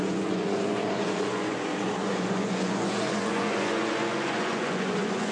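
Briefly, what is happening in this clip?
Several Modified Hobby Stock race cars running on a dirt oval, their engines overlapping in a loud, steady drone whose pitch wavers up and down as the cars go around and past.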